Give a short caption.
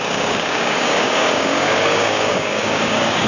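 Several motorcycles riding at speed, heard from on board one of them: engines running under a steady rush of road and wind noise.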